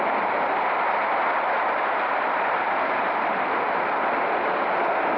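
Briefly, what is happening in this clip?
Gas escaping from a ruptured gas pipeline and burning as a huge jet of flame, making a loud, steady rushing noise that does not change.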